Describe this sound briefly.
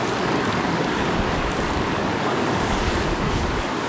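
Whitewater river rapids rushing steadily, a dense, even roar of churning water.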